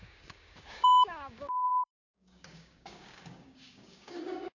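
Censor bleeps: a steady, high-pitched beep tone cuts in three times, short and loudest about a second in, again just after, and once more at the very end. A quick falling tone follows the first bleep, and low muffled noise fills the gap before the last one.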